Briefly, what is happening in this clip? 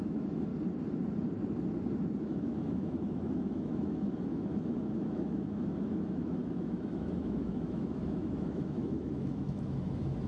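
Cabin noise inside a Boeing 737-700 rolling out after landing, with the ground spoilers up: a loud, steady roar.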